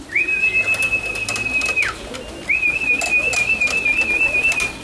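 A person whistling two long, high held notes, the second longer and slightly wavering, the way a pigeon fancier calls a returning flock of racing pigeons down to land. A few sharp clicks come in between.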